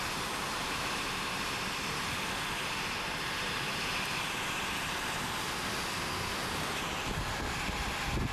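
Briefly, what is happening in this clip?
Steady rushing noise of wind and a vehicle heard from inside a car.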